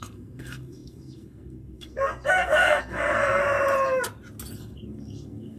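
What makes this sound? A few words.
rooster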